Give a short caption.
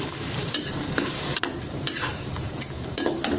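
Skipjack tuna pieces frying in oil and blended chili-tomato paste in a wok, a steady sizzle, with a spatula scraping and stirring through the pan.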